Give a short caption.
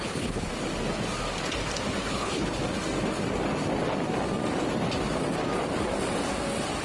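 Giant bucket-wheel excavator at work.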